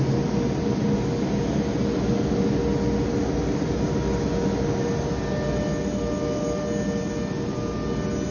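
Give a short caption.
BH Engineering BHZ12 CNC machining center running: the router spindle cuts MDF while the table's vacuum pump and the dust collector run, making a steady mechanical noise with a low hum.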